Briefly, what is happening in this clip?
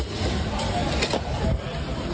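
Road traffic noise, a loud low steady rumble, with a few short sharp clicks in between.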